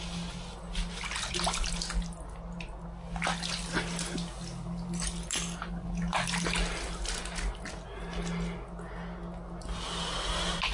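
Water splashing and dripping as hands dip into and rinse in the open water of an ice-fishing hole, with scattered small knocks and a steady low hum underneath.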